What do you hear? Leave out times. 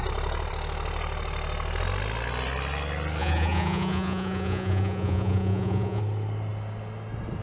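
A 2001 Dodge Ram 2500's 5.9-litre Cummins diesel, straight-piped through a 4-inch MBRP side-dump exhaust with no tip, starts up and idles.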